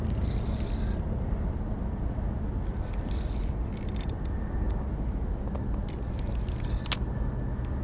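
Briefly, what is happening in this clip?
Kayak paddling.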